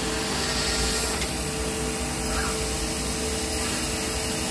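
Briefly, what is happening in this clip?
Fiber laser cutter cutting a metal sheet: a steady hiss of assist gas and cutting over a steady machine hum, with a few sharp clicks.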